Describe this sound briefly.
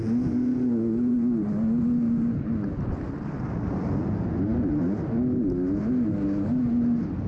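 Motocross bike's four-stroke engine, heard close up from the onboard camera, revving up and down continuously as the rider works the throttle through the corners and jumps of a dirt track.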